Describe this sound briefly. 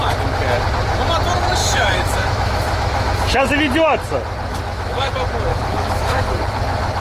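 A T-74 crawler tractor being towed by a KrAZ truck to turn its engine over: the truck's diesel runs under load while the tractor's steel tracks clank.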